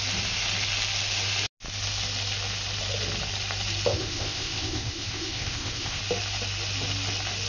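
Sliced potatoes and green chillies frying on a flat iron griddle (tawa): a steady sizzling hiss, cut off for an instant about a second in.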